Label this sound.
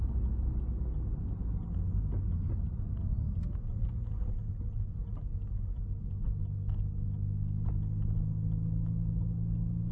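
car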